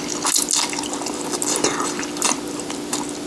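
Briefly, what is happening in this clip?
A person chewing a mouthful of instant cup ramen noodles.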